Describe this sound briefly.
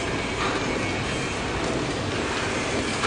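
Horizontal flow-wrap (pillow) packaging machine running, a steady mechanical clatter and rattle with frequent clicks as it wraps chew sticks in film.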